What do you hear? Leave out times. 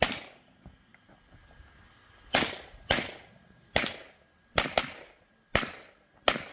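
Pistol shots fired repeatedly through a practical shooting course: about a dozen shots at uneven spacing, several fired as quick pairs.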